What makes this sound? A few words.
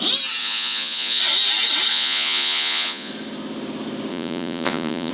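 cutoff tool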